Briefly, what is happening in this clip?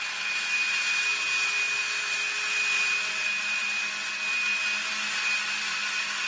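Countertop blender running steadily with a high whine, blending a milk, coffee and ice frappuccino mix.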